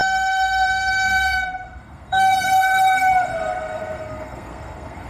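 Vande Bharat Express trainset's horn: one long, steady blast that stops about one and a half seconds in, then a second shorter blast whose pitch drops as the train passes. After it comes the steady rushing noise of the train going by at speed.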